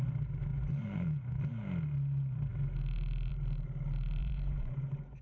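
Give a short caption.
A 125cc pit bike's single-cylinder engine running at low speed, heard from onboard.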